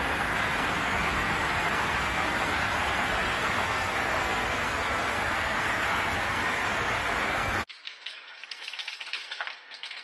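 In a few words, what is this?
hailstorm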